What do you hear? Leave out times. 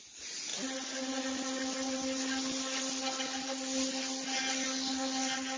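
Tornador pneumatic cleaning gun running steadily, a buzzing hiss of compressed air with one held tone.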